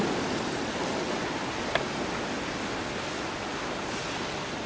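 Steady hiss of room noise, with a couple of brief soft thumps at the very start and one sharp click about one and a half seconds in.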